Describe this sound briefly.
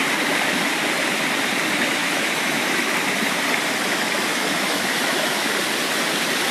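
Waterfall and cascading stream.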